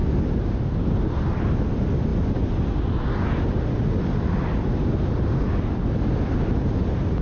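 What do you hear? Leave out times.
Steady wind rush over the microphone and tyre noise from a car driving at road speed.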